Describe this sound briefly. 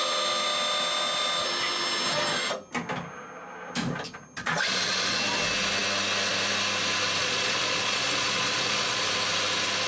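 EMCO E-25 TCM CNC lathe with live tooling running steadily, with a whine of several tones over a hiss.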